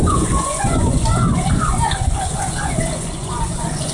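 Water running and splashing in a children's splash pool, with children's voices calling in the background over a steady low rumble.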